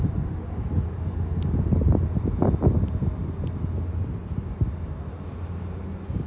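An air conditioner running on high: a steady low hum with a rush of air across the microphone.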